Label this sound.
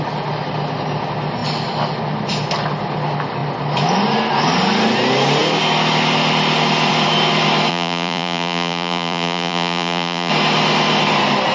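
rig engine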